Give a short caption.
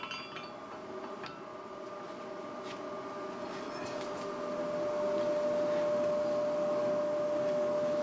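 Hand hammer blows on red-hot mild steel on an anvil, in quick ringing clusters, forging the clefts for a double cleft forge weld. Between the two spells of hammering, a forge blower runs as a steady rush of air with a whine, growing louder.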